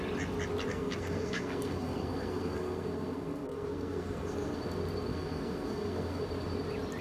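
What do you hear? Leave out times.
Mallard ducks quacking on a pond.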